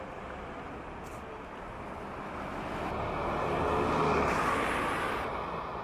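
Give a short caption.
Road traffic: a steady hum.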